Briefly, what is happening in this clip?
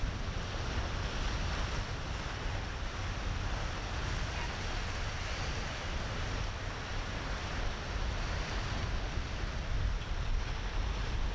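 Wind buffeting the microphone over the rushing wash of breaking waves and choppy water.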